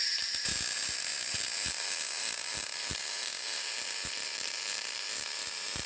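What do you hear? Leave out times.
MIG welding arc from a Merkle MobiMIG 180K running its ColdMIG short-circuit process on thin plate.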